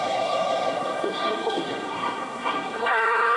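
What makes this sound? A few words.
train horn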